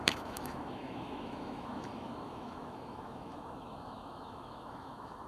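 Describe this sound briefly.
Steady hum of road traffic on a busy street.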